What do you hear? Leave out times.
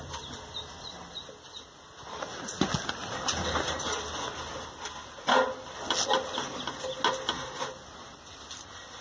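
A person climbing down a metal ladder through a tight concrete opening: clothing and gear rustle, with scattered knocks and taps from boots and gloves on the rungs and concrete.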